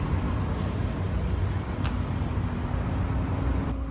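Steady low rumble of idling vehicle engines, with a faint steady hum joining about halfway through and a single sharp click near the middle.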